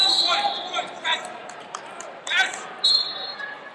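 Shouts from coaches and onlookers in a large echoing hall during a wrestling match, with several sharp thuds and a few short high squeaks.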